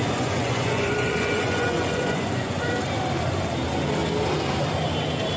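Steady rumble of a moving passenger vehicle heard from inside its cabin: engine and road noise.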